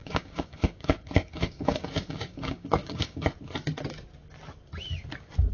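Hand shuffling a deck of cards: a quick, irregular run of soft card clicks and slaps that thins out after about four seconds.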